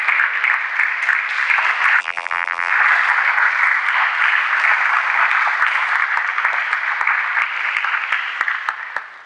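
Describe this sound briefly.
Audience applauding.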